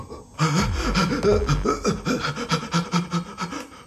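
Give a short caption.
A man panting hard and fast in fright.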